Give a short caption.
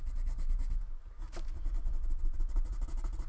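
Crayon colouring on paper in quick back-and-forth scribbling strokes, with a deep rumble underneath.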